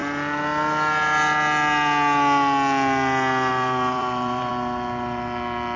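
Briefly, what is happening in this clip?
Model aerobatic plane's DLA 64 twin-cylinder two-stroke petrol engine and propeller in flight, a steady buzzing drone.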